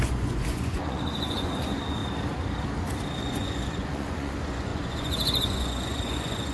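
A high-pitched insect trilling in three bouts, the last and loudest beginning past the middle, over a steady low outdoor hum.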